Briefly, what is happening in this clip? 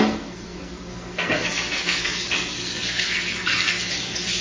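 Kitchen tap running into a sink during dishwashing, with sharp clinks of dishes and glasses.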